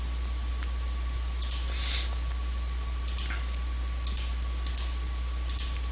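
Computer mouse clicking, mostly in quick double clicks, about five or six times, over a steady low electrical hum.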